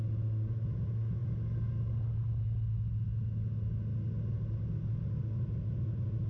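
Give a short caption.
Motorcycle engine running steadily under way.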